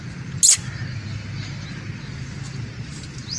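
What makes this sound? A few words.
ambience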